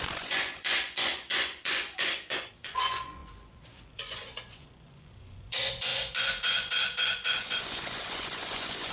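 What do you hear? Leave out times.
Runs of hand-hammer blows on thin steel plate, each strike ringing briefly, as the plate is shaped over a wooden stump and a steel ball stake. Three stretches of a loud, steady hissing power tool working the steel come between the runs of blows.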